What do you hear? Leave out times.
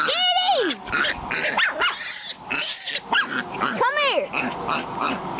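Chihuahua baying at a young wild boar: a rapid, continuous string of high yelping barks, each call rising and falling in pitch.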